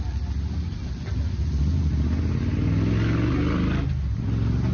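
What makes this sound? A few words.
traffic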